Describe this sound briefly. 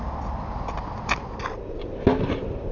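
Tennis racquets striking the ball in a rally.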